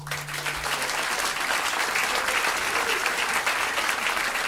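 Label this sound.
applause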